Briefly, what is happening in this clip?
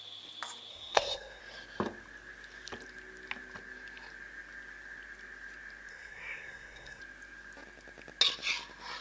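A metal spatula scraping and knocking against a metal wok as cooked jengkol stew is scooped out onto a plate. It starts with a few isolated clinks.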